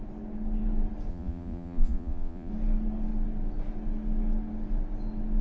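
A machine's steady low hum with a constant held tone, running without change, and a faint tick about one and a half seconds in.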